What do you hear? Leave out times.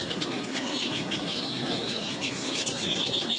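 Weaver birds chattering.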